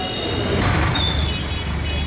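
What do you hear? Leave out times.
Road traffic noise with a low rumble.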